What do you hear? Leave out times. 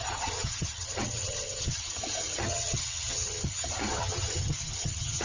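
Diced vegetables and sago pearls (sabudana) sizzling in oil in a nonstick pan, stirred with a metal spatula that scrapes and clicks against the pan over a steady frying hiss.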